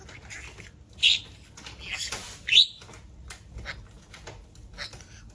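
Budgerigar chattering: a run of short chirps and warbling notes, with two louder calls about a second and a half and two and a half seconds in, the second a quick rising chirp.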